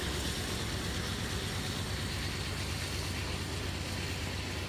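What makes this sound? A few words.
freight train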